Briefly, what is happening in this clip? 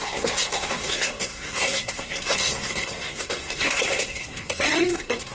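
Hands washing cut fish pieces in water in a steel bucket.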